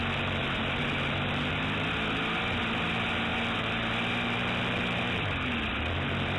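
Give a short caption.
Dirt modified race car's V8 engine, heard very loud from inside the cockpit, running hard at racing speed.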